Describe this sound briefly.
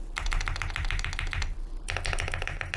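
QK65 custom mechanical keyboard with lubed, filmed Alpaca linear switches on a polycarbonate plate, typed on in fast runs of clacky keystrokes.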